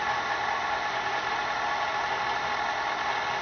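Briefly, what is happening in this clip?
A steady machine hum with many even tones.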